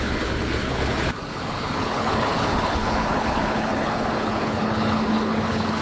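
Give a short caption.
Fendt tractor's six-cylinder diesel running steadily under load while pulling a soil-levelling scraper.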